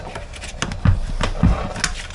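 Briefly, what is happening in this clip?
Irregular clicks and knocks of metal parts being handled: a brake caliper and its piston, just pushed out with compressed air.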